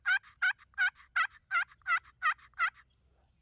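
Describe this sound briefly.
Wild-turkey calling: a few single sharp notes.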